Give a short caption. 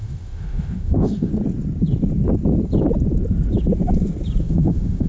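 Footsteps on rough, rocky limestone ground.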